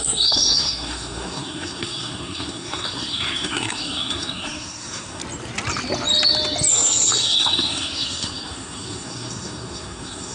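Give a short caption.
Birds chirping in two spells of short, high calls, over scattered knocks and light splashing as catfish are lifted out of muddy water.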